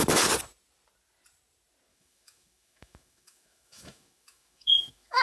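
Cloth rustling and flapping for about a second as a shirt is shaken out and spread flat, then silence. Near the end comes a short high-pitched vocal call that falls in pitch.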